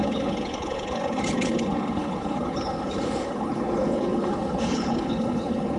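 Distant Class 31 diesel locomotive's English Electric engine running, a steady drone, with a bird chirping briefly twice.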